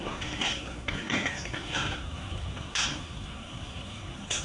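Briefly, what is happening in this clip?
Painting knife tapping and dabbing thick white paint onto a stretched canvas.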